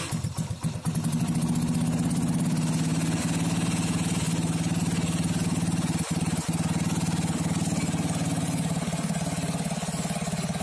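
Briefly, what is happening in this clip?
Used Honda Supra Fit single-cylinder four-stroke motorcycle engine on a homemade go-kart being kick-started.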